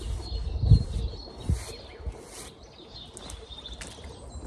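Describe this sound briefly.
Small birds chirping.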